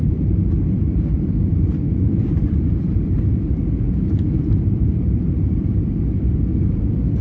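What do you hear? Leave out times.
Steady low rumble inside an airliner's cabin on final approach: jet engines and airflow heard through the fuselage, with a faint steady whine above it.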